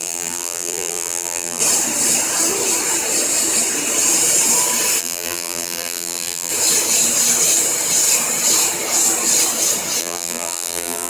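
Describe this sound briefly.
Gravity-feed airbrush spraying white paint onto a shirt: a steady high hiss of air and paint that flickers as the trigger is worked.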